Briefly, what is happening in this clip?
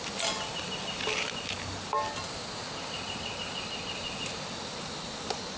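Stainless-steel camp cookware clattering.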